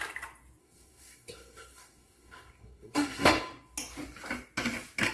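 Soaked chickpeas sliding from a steel bowl into a stainless steel pressure cooker, trailing off in the first half-second. Then a handful of sharp steel-on-steel clinks and knocks from about two and a half seconds in, one ringing briefly.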